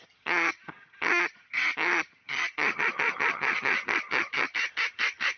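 Duck call blown by a hunter to bring ducks in: a few long, raspy quacks, then a fast run of short quacks at about five a second.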